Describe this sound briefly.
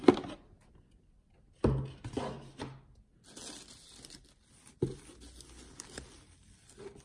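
Tissue paper rustling and crinkling as it is unfolded inside a cardboard gift box, with a few soft knocks from the box being handled.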